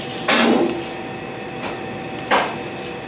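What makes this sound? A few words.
knock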